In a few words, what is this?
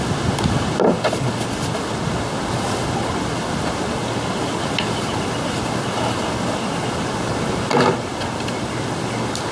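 knock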